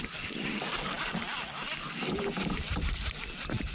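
Baitcasting reel being cranked to retrieve a lure, a light, steady ticking whir.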